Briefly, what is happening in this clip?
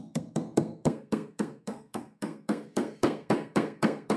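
Hammer striking a steel pin punch to drive a pin out of a rusted Tokarev TT-30 pistol slide.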